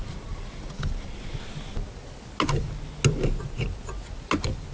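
Wrench clicking against the fittings while the quick-release air coupler is tightened onto the ARB air compressor's T fitting: three sharp clicks in the second half, spaced unevenly.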